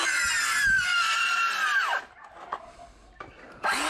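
Ryobi cordless circular saw cutting through a green bamboo pole: the blade's whine drops in pitch under load, winds down about two seconds in, and the saw starts up again near the end.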